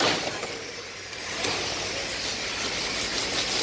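Steady machinery noise of a factory floor, with a short handling noise just after the start and a fainter one a little later.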